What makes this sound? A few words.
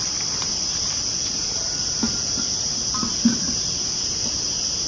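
insects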